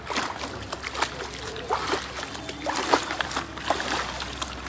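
Irregular splashing and sloshing as a fishing net bag is hauled and dunked in river water against a bamboo raft, with water streaming back out through the mesh.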